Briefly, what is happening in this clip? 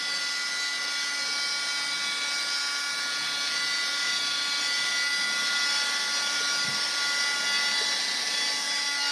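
Handheld cordless power tool running continuously at a steady pitch while cutting into hardwood floorboards.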